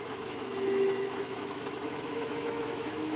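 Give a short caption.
Small air-cooled petrol engine running steadily under load, driving a vertical pellet mill as it presses out feed pellets.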